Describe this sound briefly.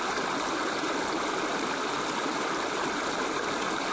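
Shallow creek running.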